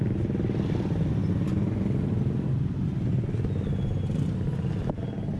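Motorcycle and scooter engines running close by in slow, congested traffic, a steady low drone with traffic noise around it.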